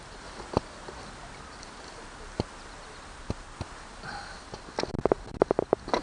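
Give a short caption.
Sharp knocks and taps of a landing net and a handled shad against a plastic kayak: a few scattered ones.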